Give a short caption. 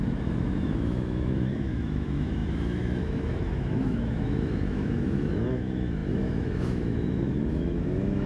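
Motorcycle engine under way, its pitch repeatedly climbing and dropping back as the bike pulls off and accelerates through the gears.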